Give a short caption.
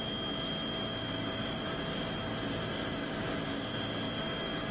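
Helicopter heard from inside the cabin in flight: a loud, steady drone of engine and rotor with several constant high whining tones over it and a low pulsing beat underneath.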